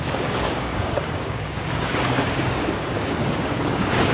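Small sea waves washing and splashing against the rocks at the foot of a concrete seawall, with wind on the microphone. The wash grows louder about two seconds in and again near the end.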